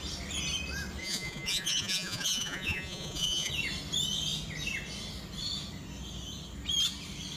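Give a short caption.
A flock of lories and rainbow lorikeets chirping and squeaking, many short high calls overlapping throughout.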